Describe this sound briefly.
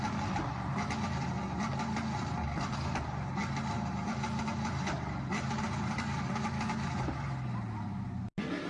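Pontiac Firebird V8 bouncing off its rev limiter.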